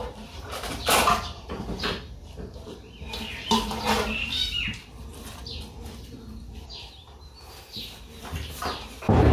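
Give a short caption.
Marinade being scraped by hand out of a steel bowl onto chicken in a large steel pot: scattered scrapes, dabs and light metal clinks.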